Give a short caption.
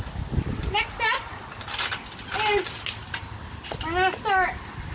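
A trampoline being bounced on, with short thumps and low rumbles from the mat. Over it runs a steady string of short, pitched, voice-like calls.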